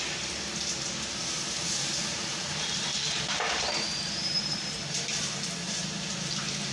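Onion-tomato masala sizzling quietly in an aluminium pot over a gas burner, with a steady hum beneath. A single sharp clatter about halfway through.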